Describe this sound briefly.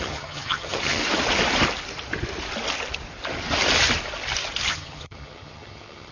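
Shallow river water rushing and splashing over a rock close to the microphone, surging unevenly.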